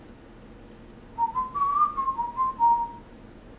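A short whistled tune of several quick notes, stepping up in pitch and then back down, starting about one and a half seconds in and lasting under two seconds, over faint hiss.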